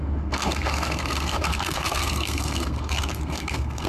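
Plastic packaging of a box of dog treats crinkling and rustling in rapid bursts as a biscuit is taken out, starting about half a second in.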